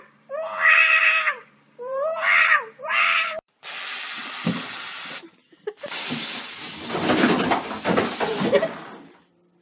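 A black cat yowling four times in quick succession, drawn-out calls that sound like "wow". From about three and a half seconds in, a rushing hiss of water follows, like a toilet flushing, and dies away near the end.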